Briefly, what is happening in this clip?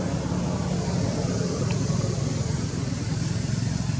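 A steady low rumble of a running engine, with background outdoor noise.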